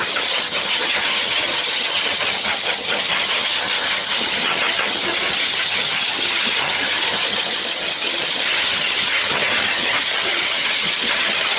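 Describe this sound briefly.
High-velocity pet dryer blowing air from its hose nozzle into a wet dog's coat: a loud, steady rushing hiss.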